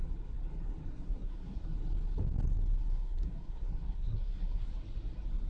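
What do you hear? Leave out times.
Steady low rumble of a car cruising on a wet road, heard inside the cabin, with a hiss of spray and three brief thumps.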